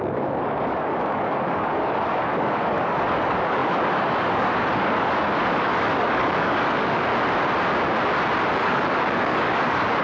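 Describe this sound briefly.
Race car running at speed on track, heard through an onboard camera microphone as a dense rush of engine, tyre and wind noise.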